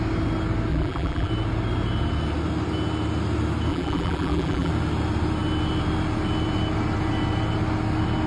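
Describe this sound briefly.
Diesel engines of Bomag single-drum road rollers running steadily.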